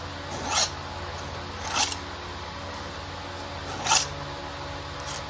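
Round file rasping across a chainsaw chain's cutter tooth in three short strokes a second or two apart, over a steady low hum.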